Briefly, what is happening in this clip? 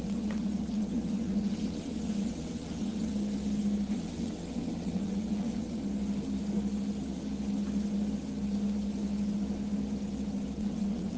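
Picanha sizzling on a hot cooking stone, a steady hiss over a constant low hum.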